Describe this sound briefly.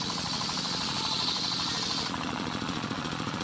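Homemade engine-driven circular saw bench running steadily, its engine a constant low drone.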